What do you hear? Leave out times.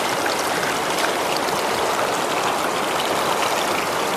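Elwha River rushing.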